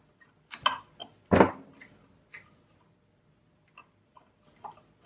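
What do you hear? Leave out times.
Electrical tape being wrapped around the sides of a new electrical outlet over its terminal screws: scattered small clicks and crinkles of the tape and plastic receptacle being handled.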